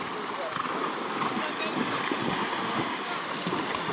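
Water splashing and sloshing as horses wade through a shallow stream, a steady watery noise, with indistinct voices of riders mixed in.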